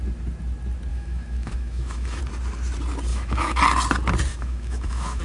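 A cased leather mask piece sliding and turning on a cutting mat: scraping rustles, loudest about three and a half seconds in and again shortly before the end.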